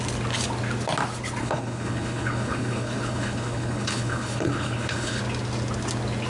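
Handling noise from a plastic bottle of tacky glue and a strip of paper: a few short, sharp clicks and taps, two close together about a second in and two more around the middle, over a steady low hum.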